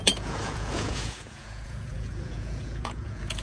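China cups and plates clinking against each other as they are handled in a box, with one sharp clink about a third of a second in and a couple of lighter knocks about three seconds in, over a steady low rumble.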